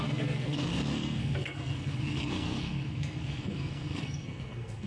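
Street traffic, with vehicle engines running and passing, and a few light clicks.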